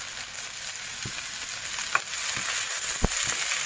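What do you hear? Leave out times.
Green beans with coconut masala sizzling in a frying pan while being stirred with a wooden spatula.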